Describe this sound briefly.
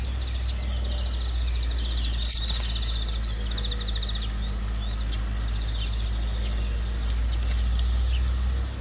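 Outdoor garden ambience.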